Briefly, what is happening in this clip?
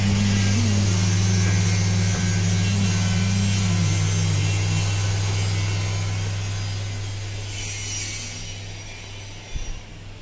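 A motor-driven machine running steadily: a low hum under a loud airy hiss.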